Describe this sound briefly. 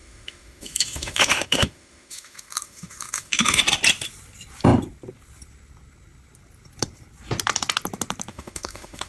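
Hand-twisted spice grinders crunching in rapid clicks.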